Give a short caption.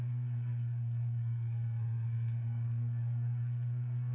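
Citroen C2 GT track car's engine heard from inside the cabin under hard driving.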